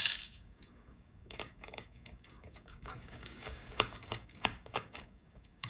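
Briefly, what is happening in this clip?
Precision screwdriver turning out small screws from a laptop's motherboard and chassis: a string of light clicks and ticks from the bit in the screw heads.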